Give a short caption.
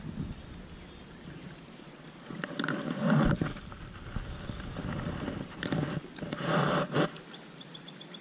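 Rustling and knocking of clothing and hands against a chest-mounted camera as a small largemouth bass is lowered back into the lake.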